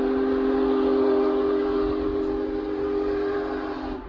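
Steam whistle of Union Pacific Big Boy locomotive 4014 blowing one long blast, a steady low chord of several tones that stops about four seconds in.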